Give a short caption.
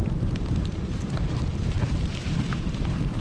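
A dog sled gliding over packed snow: a steady rumble of the runners and wind buffeting the camera, with occasional faint clicks and rattles from the sled.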